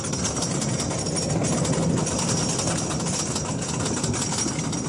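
Great American Scream Machine wooden roller coaster train climbing the lift hill, its lift chain clattering in a rapid, steady rattle.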